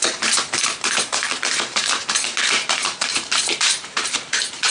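An oracle card deck being shuffled by hand: a quick, uneven run of light papery clicks and slaps as cards are pushed from one hand into the other, several a second.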